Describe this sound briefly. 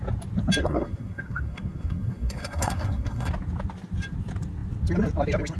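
Small scattered metal clicks and clinks of a 4 mm Allen key and a 19 mm wrench working an M6 button-head screw and nylon clip on a mud flap, with handling knocks of the flap, over a faint steady hum.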